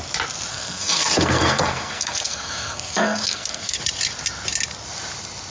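Scattered clinks and knocks of utensils and dishes being handled at a barbecue grill, with a louder noise about a second in.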